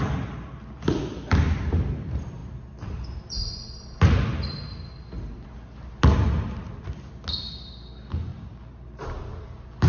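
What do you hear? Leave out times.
Basketball bouncing and dribbling on a hardwood gym floor, irregular thuds that echo in the large hall. Sneakers squeak briefly on the floor a few times.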